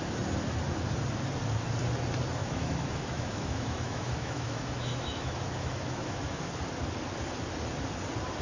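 Steady rain falling, an even hiss, with a low rumble of distant road traffic underneath.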